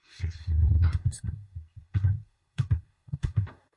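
Steel-tip darts striking a bristle dartboard: a few short, sharp thuds in the second half, after a longer low thump about a second in.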